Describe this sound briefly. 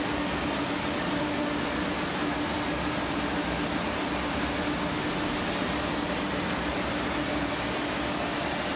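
Chip-tuned Audi A4 B5 1.9 TDI four-cylinder turbodiesel running on a chassis dynamometer roller under the steady rush of a large cooling fan.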